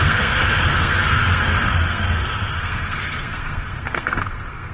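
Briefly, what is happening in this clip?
Dirt bike engine being ridden hard.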